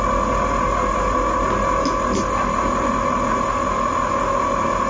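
Countertop ice cream maker running with a steady hum as it churns. Two light clicks a little after two seconds in.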